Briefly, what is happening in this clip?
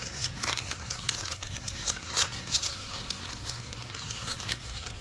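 Clear plastic bag and white paper wrapping crinkling as a wrapped item is slid out of the bag and unfolded by hand.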